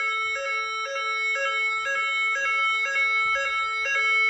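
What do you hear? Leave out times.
Fire alarm evacuation sounders going off together in general evacuation, giving the French NF S 32-001 evacuation signal.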